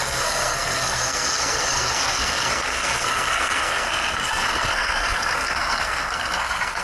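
Ariete 4164 Multi Steam handheld steam cleaner blowing steam through its window nozzle onto the glass: a steady hiss that grows a little louder about a second in, with a fast, fine rattle in it toward the end.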